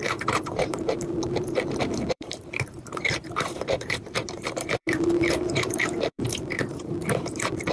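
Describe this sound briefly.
Close-up wet mouth sounds of eating a thick creamy paste: sticky lip smacks, squelching bites and chewing, with many small wet clicks.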